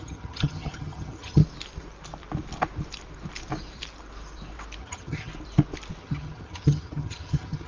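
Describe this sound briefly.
Close-miked eating by hand: irregular wet clicks and smacks of people chewing, and of fingers mixing and scooping rice and curry.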